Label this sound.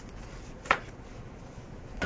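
card pack wrapper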